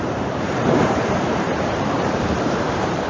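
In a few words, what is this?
sea waves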